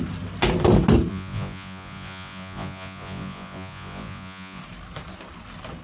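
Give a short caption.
Staple gun firing staples through a plywood top into wooden ribs: about ten sharp shots in irregular clusters, with quiet gaps between.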